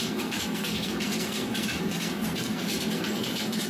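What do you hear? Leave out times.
Small belt-driven rice hulling machine running steadily: a constant low hum with a dense, fast rattle as the grain passes through the mill.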